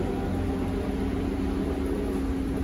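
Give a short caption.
Interior ride noise of a ZiU-682V trolleybus under way: a steady rumble with the DC traction motor's whine drifting slowly in pitch, and a few short knocks and rattles from the body.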